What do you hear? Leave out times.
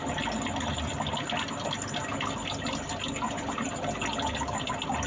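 Steady running, trickling water with many small splashes and ticks, as from the water flow of a crab-rearing box.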